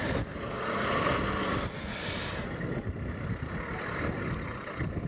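Toyota Land Cruiser 70-series turbo off-roader's engine running under load as it crawls over a mud mound, a steady low rumble.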